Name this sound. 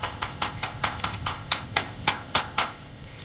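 cardboard box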